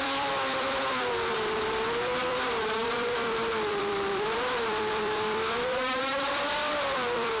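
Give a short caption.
250-size FPV racing quadcopter's four brushless motors and propellers whining, heard from its onboard camera, the pitch swooping up and down continuously with the throttle as it manoeuvres.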